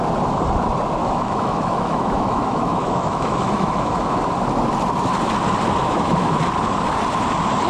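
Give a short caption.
River water pouring over rocks in a small cascade, a loud steady rush.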